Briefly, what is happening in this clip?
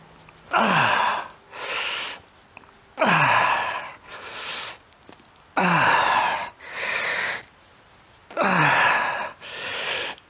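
A man breathing hard through a set of dumbbell flies.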